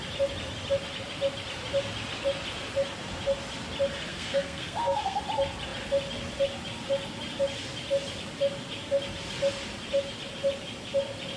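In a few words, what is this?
bird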